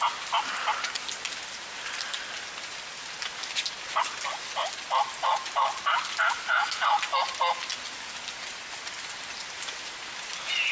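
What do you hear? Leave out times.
Turkey yelping.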